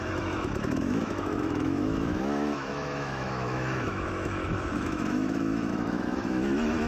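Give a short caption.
Off-road motorbike engine being ridden hard, its pitch rising and falling over and over as the rider opens and closes the throttle and shifts through the gears.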